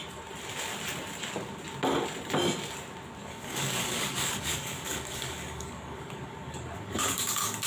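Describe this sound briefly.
A metal spoon clinking and scraping against a ceramic bowl while eating.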